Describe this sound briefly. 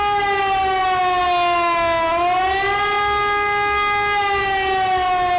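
A loud siren wailing.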